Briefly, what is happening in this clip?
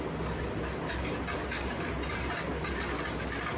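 Wire whisk beating a thin milk mixture in a stainless steel bowl, its wires clicking and scraping against the steel in quick irregular strokes, over a steady low hum.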